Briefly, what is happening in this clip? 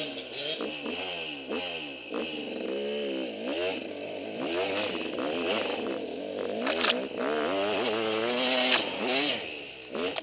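KTM 200 EXC two-stroke single-cylinder enduro engine being ridden hard on tight singletrack, its revs rising and falling constantly through a trashed exhaust pipe. Short knocks and clatter are heard from the bike over rough ground.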